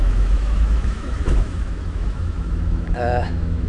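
Low, steady rumble of a motor vehicle's engine running close by, with a steadier hum settling in about two-thirds of the way through.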